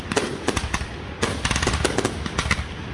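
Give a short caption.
Aerial fireworks going off in a rapid barrage.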